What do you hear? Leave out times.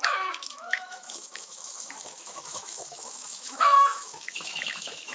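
Water from a garden hose spraying onto a dog's coat and splashing onto a wet concrete floor, a steady hiss with small splashes.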